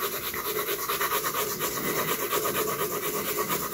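A colored pencil scratching faintly across sketchbook paper in quick, even back-and-forth shading strokes.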